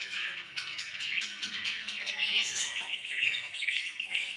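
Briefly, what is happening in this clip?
A flock of budgerigars chattering and chirping continuously, many birds calling over one another.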